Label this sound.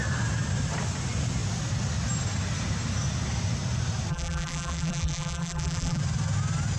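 ambient noise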